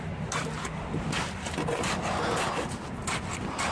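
Wooden stick jabbed and knocked repeatedly into wet concrete around a fence post, giving irregular dull knocks about one or two a second: rodding fresh post concrete to work out air bubbles.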